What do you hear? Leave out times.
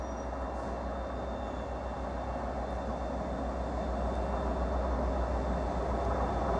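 A train passing through the station.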